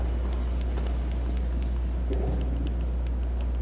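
Steady low hum with faint room noise, unchanging throughout, with a few faint ticks.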